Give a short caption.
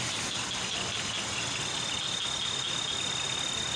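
A night insect calling.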